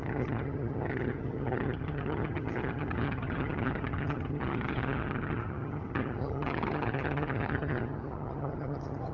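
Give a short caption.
Fireworks going off continuously at close range: dense crackling and popping over a low rumble of bangs, with a crowd's voices mixed in.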